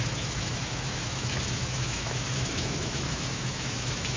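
Steady rain: an even hiss with a few faint scattered ticks.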